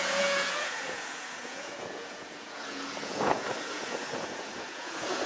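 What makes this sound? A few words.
road traffic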